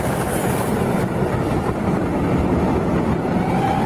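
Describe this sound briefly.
Ol49 steam locomotive and its train of coaches passing close by. The sound swells as it comes up, is loudest as the coaches go past, and fades as the train draws away.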